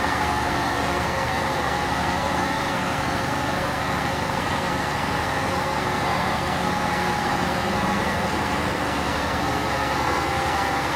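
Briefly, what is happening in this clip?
Scania P113 fire truck's 11-litre six-cylinder diesel running steadily to power the Bronto Skylift boom hydraulics.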